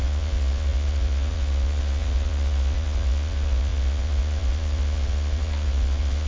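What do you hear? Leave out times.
Steady electrical mains hum, strongest at the very low end with a faint buzz of higher overtones, unchanging throughout.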